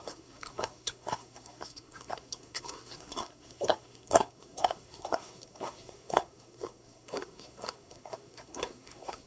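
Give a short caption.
Close-up chewing of raw candle whelk slices, firm and crunchy.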